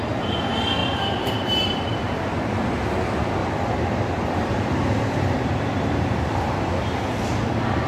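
Steady low rumbling noise, with a brief high squealing tone about half a second in.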